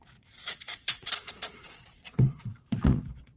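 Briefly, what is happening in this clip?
Knife cutting the core out of a peeled apple held in the hand: a string of short, crisp crunching and scraping cuts through the firm flesh.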